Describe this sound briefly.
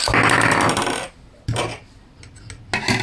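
Plastic construction-toy parts clicking and clattering as they are handled and fitted together: perforated strips, brackets, nuts and bolts knocking against each other and rubbing on a wooden table.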